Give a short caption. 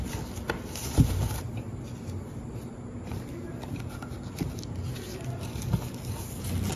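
Cotton t-shirt strips rubbing and rustling as they are woven through warp loops on a nail-studded wooden loom, with scattered light knocks.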